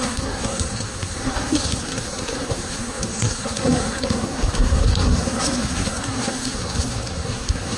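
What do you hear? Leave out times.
Swarm of honey bees buzzing around an open hive, a steady droning hum.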